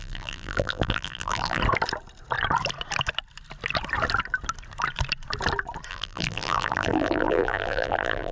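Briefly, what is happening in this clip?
Underwater water noise picked up by a snorkeller's mask-mounted GoPro: water sloshing and gurgling around the camera over a steady low rumble.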